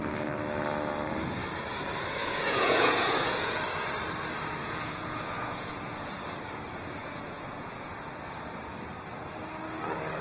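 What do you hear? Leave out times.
Electric ducted fan of a 90mm Taft Super Scorpion RC jet (11-blade fan on a 1500kv inrunner motor) whining in flight.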